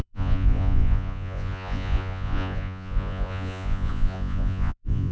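Water splashing and trickling around a paddled canoe, over a low rumble. The sound cuts out abruptly twice for a moment.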